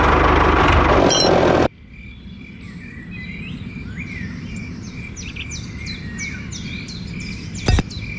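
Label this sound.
engine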